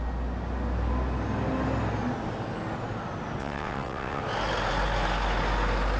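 Heavy truck driving past: a steady engine rumble with road noise, which grows louder and hissier about four and a half seconds in as the truck draws close.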